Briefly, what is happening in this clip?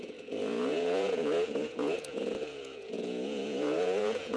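Dirt bike engine revving up and falling back again and again in short throttle bursts, over the scattered knocks and clatter of a bike working through rocks.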